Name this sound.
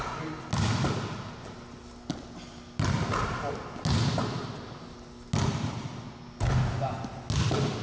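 basketball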